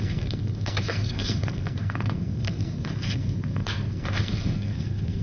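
Light clicks and short rustles of a plastic circle-cutting guide and kraft poster board being shifted and lined up on a cutting mat, over a steady low hum.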